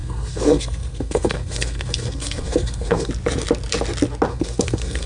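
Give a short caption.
Thick, sticky slime of shaving cream and contact solution being stirred in a bowl with a stick: irregular wet squelches, clicks and tearing sounds as the mixture pulls into strands. The slime is setting up super sticky.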